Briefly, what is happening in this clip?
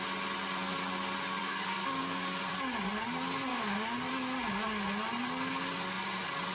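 Oster Pro 1200 blender running continuously, blending strawberries and liquid in its glass jar into a smoothie. Its motor hum dips in pitch and recovers several times.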